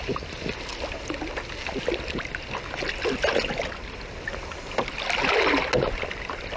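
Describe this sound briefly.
Water sloshing and splashing as a gill net full of fish is pulled through shallow water into a plastic tub.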